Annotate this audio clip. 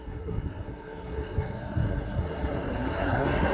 Soundscapes > Urban
Tram passing Recording 15
Rail, Trains, Tram